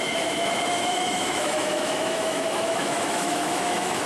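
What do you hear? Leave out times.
A Hankyu commuter train rolls past a level crossing.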